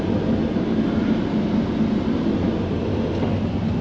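Semi truck's diesel engine idling: a steady low rumble with an even hum.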